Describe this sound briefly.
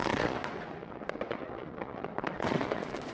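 Fireworks going off continuously: a dense run of sharp bangs and crackles.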